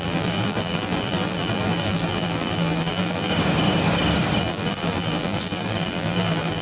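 Crickets chirping steadily in the background: a continuous high trill with a fainter note pulsing about three times a second. A couple of faint paper crinkles come about four and a half and five and a half seconds in as the folded banknote is handled.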